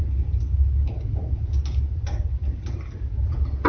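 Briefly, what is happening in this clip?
Irregular small metallic clicks and ticks of a flat-head screwdriver working screws out of the control-knob indicator plate on a hydraulic metering pump, over a steady low hum.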